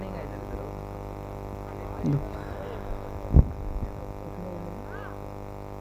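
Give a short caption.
Steady electrical mains hum.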